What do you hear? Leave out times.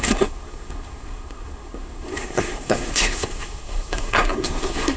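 Scissors slitting the packing tape on a cardboard box: small scrapes and clicks of the blades on tape and card.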